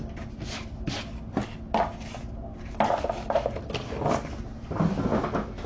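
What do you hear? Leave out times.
A trading-card hobby box being opened and its cards handled on a tabletop mat: scattered sharp clicks, taps and knocks.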